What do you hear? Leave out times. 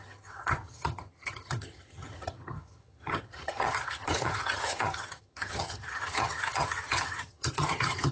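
Plastic spoon stirring a thick, wet slime mixture of coloured glue in a glass baking dish: squelching and scraping against the glass in short repeated strokes.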